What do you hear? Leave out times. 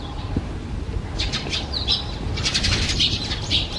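Eurasian tree sparrows chirping in many short calls, in clusters, with bursts of wing flutter as they dust-bathe in gravel.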